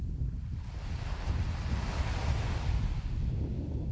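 Small waves washing up on a sandy beach, one wash swelling about a second in and fading away near the end, over a low rumble of wind on the microphone.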